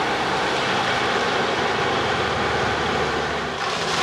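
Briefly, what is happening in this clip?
Bruks 1006 ST truck-mounted wood chipper running under its separate 720 hp engine, a loud steady machine noise.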